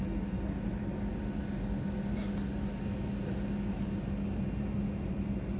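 Steady engine and air noise inside an airliner cabin in flight, with a constant low hum.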